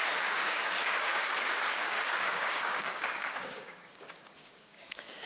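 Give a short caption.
Audience applauding: the clapping builds quickly, holds steady.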